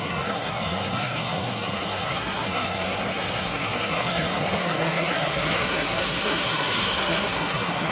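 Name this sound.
model train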